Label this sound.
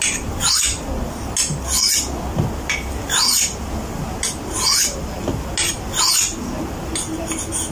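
knife sharpening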